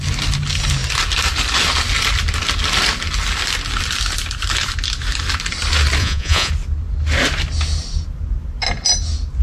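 A clear plastic bag of screws crinkling as it is handled and opened, with a few sharp clicks later on.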